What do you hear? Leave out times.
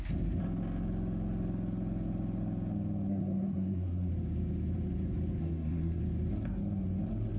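Ducati Panigale V4's 90-degree V4 engine running through an SC Project titanium exhaust, idling with the revs raised and dropped a few times.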